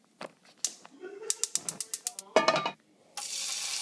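Gas stove burner igniter clicking rapidly, about ten clicks a second, as the burner knob is turned toward light. Near the end there is a steady hiss.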